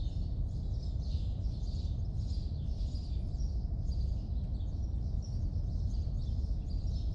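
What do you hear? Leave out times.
A chorus of small birds chirping over a steady low rumble.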